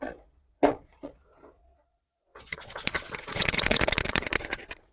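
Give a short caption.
Steel spoon knocking and scraping against a nonstick frying pan while stirring a thick tomato chutney paste: four or five sharp clacks.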